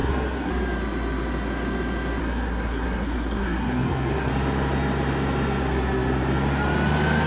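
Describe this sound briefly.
LPG engine of a 2.5-ton forklift running and revving up and down in long swells as it drives the hydraulics to raise and lower the triplex mast.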